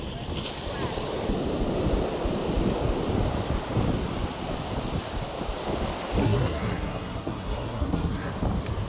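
Ocean surf breaking and washing up the beach, with wind buffeting the microphone.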